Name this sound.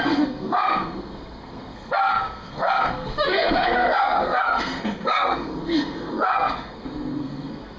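dog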